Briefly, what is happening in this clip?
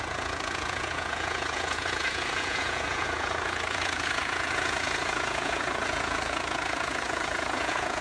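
Air ambulance helicopter descending low toward a landing.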